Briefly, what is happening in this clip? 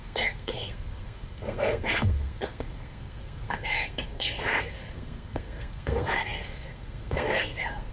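Soft whispered speech in short phrases, with breathy hiss and small clicks between them.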